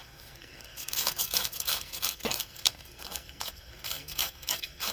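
A serrated fish scaler scraping scales off a whole fish on a wooden board: a quick run of short, sharp rasping strokes, several a second, starting about a second in.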